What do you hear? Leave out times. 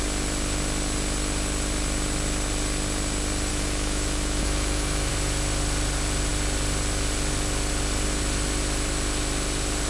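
Steady hiss with a low mains hum and buzz and a faint high-pitched whine: the noise of an otherwise empty VHS tape audio track.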